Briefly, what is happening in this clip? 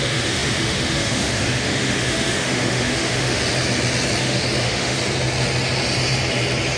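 Turboprop airliner engines running on an airport apron.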